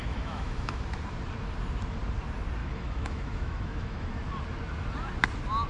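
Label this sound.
voices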